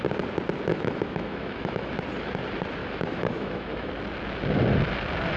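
Fireworks display going off: a rapid string of sharp cracks and pops, several a second, then a louder, denser noise building near the end.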